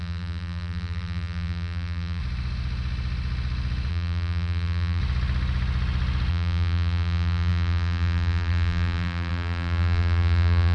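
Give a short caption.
Old tractor engine running under load as it pulls a seed drill, growing louder as it comes closer.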